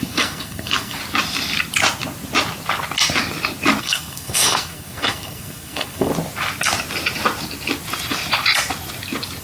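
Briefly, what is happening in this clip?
Close-up chewing of braised aged kimchi and pork: wet, crunchy mouth sounds with many short clicks.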